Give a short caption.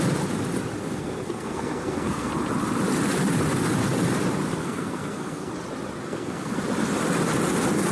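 Surf.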